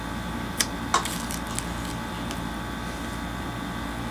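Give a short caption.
Steady machine hum, with scattered short clicks and crackles as flatbread is torn and food is eaten.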